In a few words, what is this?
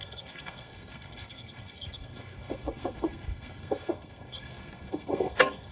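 chicken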